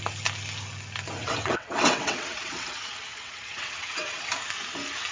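Panch phoron spices landing in hot oil in an aluminium wok. About one and a half seconds in, the cut taro stolons go in with a sudden loud burst of sizzling, followed by steady frying sizzle as a metal spatula stirs and scrapes the pan.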